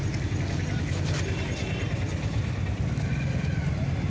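A steady low rumble with faint, indistinct voices in the background.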